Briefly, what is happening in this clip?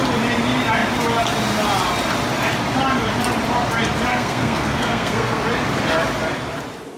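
Several people talking in the background over a steady low hum, in live outdoor sound.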